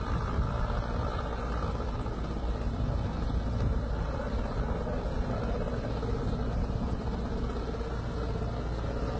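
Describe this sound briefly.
Mi-8-type helicopter hovering low, with loud, steady rotor and engine noise.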